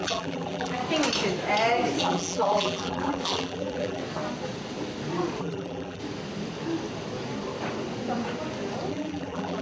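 A metal spatula scrapes and knocks against a steel wok as chicken is stir-fried in oil, over a low frying sizzle. A sharp clank of the spatula on the wok comes about three and a half seconds in.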